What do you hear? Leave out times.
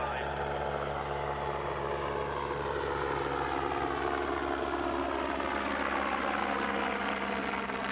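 Solar Impulse 2's four electric-motor-driven propellers humming steadily as the aircraft lifts off and climbs away, with a sweeping, falling whoosh as it moves past.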